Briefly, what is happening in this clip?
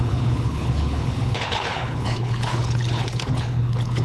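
Water from a sink sprayer running and splashing onto beef ribs in a stainless-steel sink as they are rinsed.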